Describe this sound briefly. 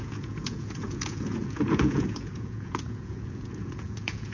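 Brush fire crackling and popping while branches are dragged off a pickup truck bed and thrown onto the burn pile.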